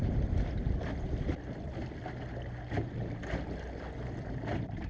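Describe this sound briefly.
Small inflatable dinghy under way on an electric trolling motor: water rushing and splashing at the hull.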